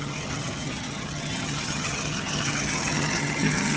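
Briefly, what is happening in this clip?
Chairlift haul rope and chair grip running over a lift tower's sheave wheels.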